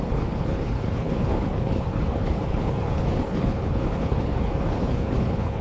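Zontes M125 scooter's 125 cc single-cylinder engine held at full throttle up a steep hill at highway speed, a steady engine drone under heavy wind rushing over the microphone.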